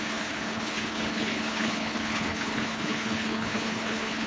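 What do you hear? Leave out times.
Fully automatic horizontal hydraulic baler running: a steady hum from its motor and hydraulic pump under a constant noisy din of the machine working.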